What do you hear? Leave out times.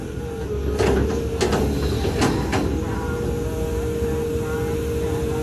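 Caterpillar 320 hydraulic excavator running, its diesel engine rumbling under a steady hydraulic whine as the bucket trims a gravelly soil slope.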